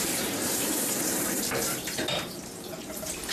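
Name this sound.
shower water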